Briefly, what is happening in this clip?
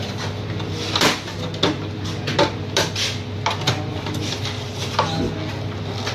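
Plastic snap clips of an HP LaserJet MFP M233dw's rear cover clicking and knocking as the panel is pried loose with a screwdriver.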